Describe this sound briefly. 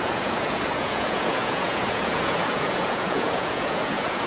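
Brown floodwater of an overflowing stream rushing under and over a small bridge and across the road: a steady, full rushing of fast, turbulent water.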